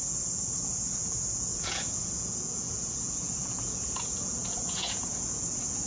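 Steady high-pitched drone of a summer insect chorus, with two faint clicks, one about one and a half seconds in and one near the end.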